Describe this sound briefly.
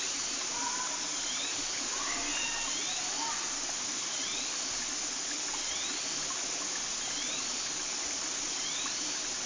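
Steady rush of water over the rocks of a shallow stream.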